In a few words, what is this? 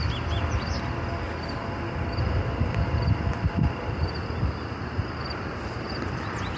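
bird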